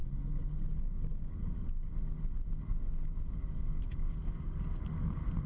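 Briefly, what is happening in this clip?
ATV engine accelerating.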